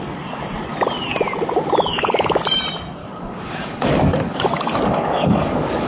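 Rapid chirping and two falling whistled calls, then from about four seconds in a sudden knock followed by rubbing and bumps as a baitcasting rod and reel are handled close by.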